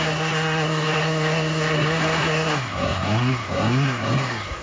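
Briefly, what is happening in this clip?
Husqvarna 3120XP chainsaw, a large two-stroke, cutting through a big log at full throttle, its engine note wavering as it bogs under load.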